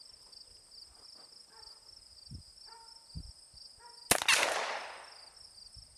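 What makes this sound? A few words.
revolver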